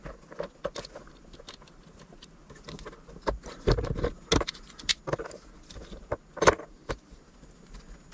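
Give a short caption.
Scattered small metallic clicks, taps and rattles of hands fitting a brass PEX tee and crimp rings onto red PEX tubing and working a hand PEX crimping tool, coming in short bursts with brief quiet gaps.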